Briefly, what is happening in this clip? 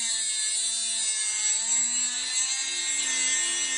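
Rotary tool with a small abrasive cut-off wheel grinding through a steel bolt on a steering column lock.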